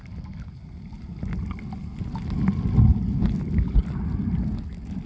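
Muffled sound of moving water picked up by a submerged camera: a low, noisy rumble with faint scattered clicks, swelling about one and a half seconds in.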